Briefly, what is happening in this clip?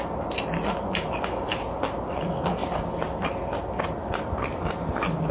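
A person chewing marinated grilled pork galbi close to the microphone, ASMR-style eating sounds with scattered sharp clicks.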